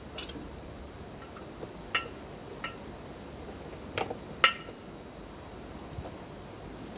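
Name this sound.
hand tool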